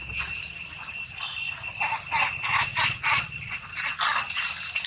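Irregular soft crackling and rustling, as of macaques moving and handling food among dry leaves, over a steady high-pitched insect drone. The crackles cluster in the second half.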